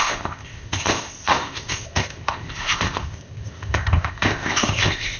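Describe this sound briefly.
Paper banknotes and a clear plastic binder envelope being handled, soft rustling and crinkling with scattered light clicks and taps.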